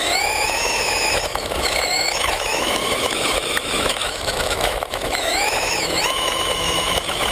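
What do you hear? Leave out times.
Large-scale RC buggy's motor and drivetrain heard from an onboard camera: a whine that rises and falls in pitch with the throttle as it drives over grass, with a few knocks from bumps.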